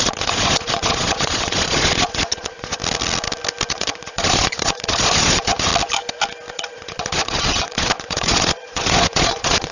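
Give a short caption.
Hand file rasping on steel in quick back-and-forth strokes, filing out a hole in a steel plate clamped in a vise, with a couple of short pauses.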